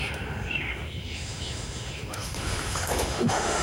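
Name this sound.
birds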